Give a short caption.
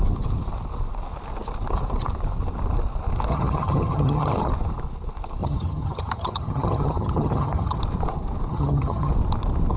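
Mountain bike descending a rough trail: a heavy low rumble of wind buffeting the microphone, with tyre noise and frequent clicks and rattles of the bike over rocks and roots.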